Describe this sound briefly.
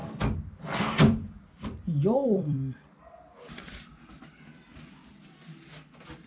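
Wooden knocks and thunks as a plywood dresser top and drawers are set in place and fitted.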